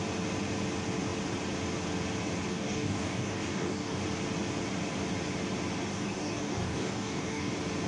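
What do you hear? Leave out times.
Cessna 172D's six-cylinder Continental O-300 engine and propeller droning steadily in flight, heard inside the cabin: a loud, even hum of several steady tones over rushing air noise.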